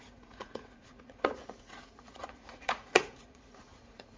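Small paper gift bag being handled and opened: scattered soft rustles and a few sharp paper crackles, the loudest about one and a half and three seconds in.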